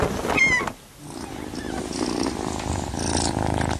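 A few quick whooshes and clicks in the first second, then a grey Scottish Fold kitten purring steadily.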